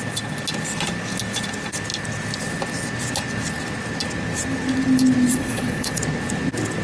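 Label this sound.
hex key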